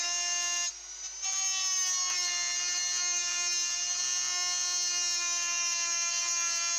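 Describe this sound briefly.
Handheld rotary tool with a metal cutting disc.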